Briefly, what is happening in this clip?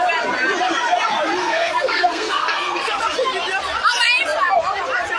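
Crowd chatter: many voices talking at once in a continuous, overlapping babble, with no single speaker standing out.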